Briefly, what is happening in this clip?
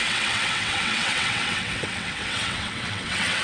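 A peacock rattling its fanned train at a peahen.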